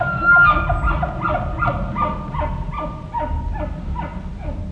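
Bull elk chuckling: a long run of short, guttural grunts, about three a second, growing fainter toward the end.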